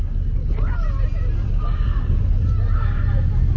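Outdoor park ambience: scattered distant voices of people and children, with a few higher calls, over a steady low rumble.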